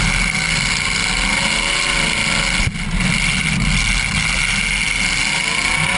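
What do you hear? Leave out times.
Demolition derby car's engine running loud from inside its gutted cabin, its pitch rising and falling as the driver revs it, with a few sharp knocks from the car's body along the way.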